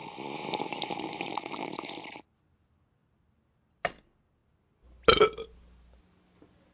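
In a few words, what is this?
burp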